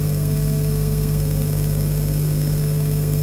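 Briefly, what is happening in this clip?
Steady low electrical hum with faint hiss, with no sound from the fire itself.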